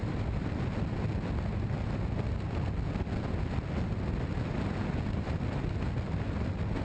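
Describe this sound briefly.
Motorcycle riding at freeway speed: a steady engine drone under heavy wind and road noise on a camera mounted low on the bike.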